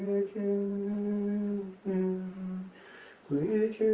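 A single voice singing plainchant in long, steady held notes with short breaks between phrases; near the end a new phrase starts with an upward scoop in pitch.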